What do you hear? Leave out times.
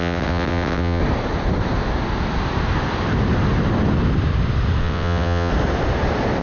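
Arabian Sea surf washing onto the beach in a continuous, gently swelling roar, with wind buffeting the microphone.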